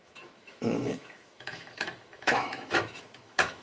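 Light clicks and metallic taps from hands working the metal clamp and its screws on a 3D-printer pellet extruder assembly, a few sharp ones spaced through the second half. There is also a brief low sound about a second in.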